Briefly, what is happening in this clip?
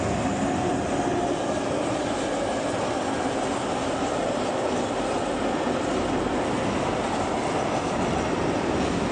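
Diesel-hauled freight train of tank wagons passing at close range.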